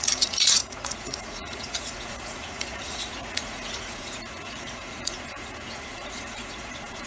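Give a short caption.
Scattered light clicks and taps of a ruler and cutting tool on a craft mat as polymer clay is measured and cut into squares.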